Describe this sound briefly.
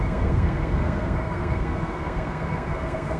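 Steady drone of marine diesel engines from tugboats towing a heavy barge, several constant tones held throughout.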